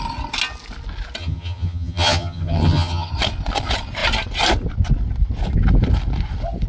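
Steel shovel stabbing and scraping into dry, stony soil, with sharp clinks and scrapes, the loudest strikes coming between about two and four seconds in, over a low rumble.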